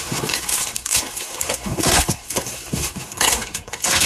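Packing tape on a cardboard parcel being slit and torn, and the cardboard box shifted about: several short tearing and scraping rustles.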